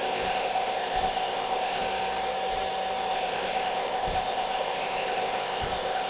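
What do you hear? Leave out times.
Hair dryer running steadily, blowing onto an inkjet printer as a print on tracing paper comes through, with a steady whine over its airflow. A fainter, higher tone comes and goes throughout.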